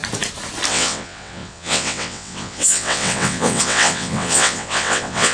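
Clear plastic bag crinkling and rustling as a hand rummages in it, an irregular run of crackles with a sharp click just under three seconds in.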